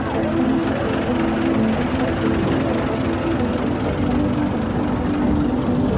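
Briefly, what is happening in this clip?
Engine of a vintage Rolls-Royce running steadily, a low even rumble with a rapid, regular firing beat, with faint voices over it.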